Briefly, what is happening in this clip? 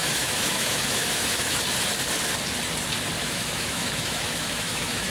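Steady rain falling on grass, leaves and a shed roof, an even hiss of many drops.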